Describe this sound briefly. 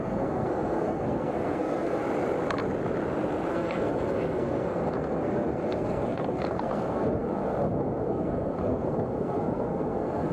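Steady wind and road noise on an action camera's microphone, riding an electric scooter through traffic.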